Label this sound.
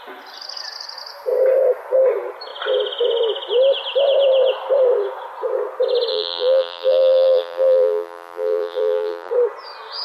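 animal calls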